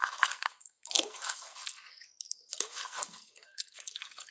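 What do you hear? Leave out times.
A blue plastic gold pan being shaken and swirled under shallow creek water to wash out clay-rich dirt. The water sloshes and splashes in spells, broken by several brief pauses.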